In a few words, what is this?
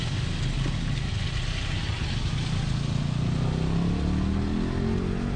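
traffic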